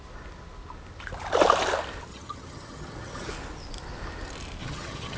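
Hooked carp splashing at the surface close to the bank, one short splash about a second in, against a quiet outdoor background.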